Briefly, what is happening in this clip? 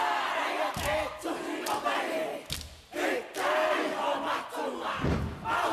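Kapa haka group performing a haka.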